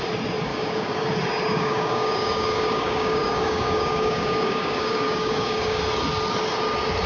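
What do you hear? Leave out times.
Airbus A321neo jet airliner taxiing on its twin turbofan engines: a steady engine whine over rushing noise, with a low hum underneath.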